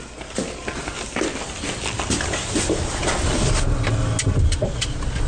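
Car door and child car seat being handled: scattered sharp knocks and clicks, over a low rumble that swells about three and a half to four and a half seconds in.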